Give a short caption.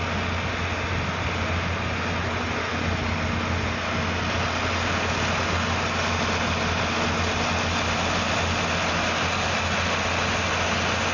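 Tractor diesel engines running at a steady speed, a low constant drone.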